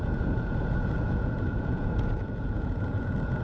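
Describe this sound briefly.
Wind rushing over an action camera's microphone and tyres rumbling on asphalt as a bicycle coasts downhill at about 40 km/h.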